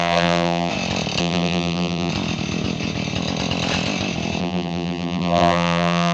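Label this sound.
chainsaw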